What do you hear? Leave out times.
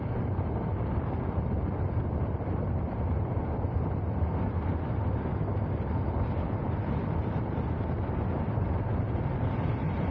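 Cruiser motorcycle running at a steady highway speed, its engine under a steady rush of wind on the microphone.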